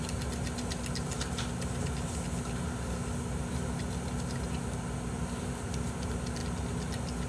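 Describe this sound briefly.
Steady low room hum with one held low tone, plus faint rustles and a few small clicks as eyeglasses are wiped with a cloth.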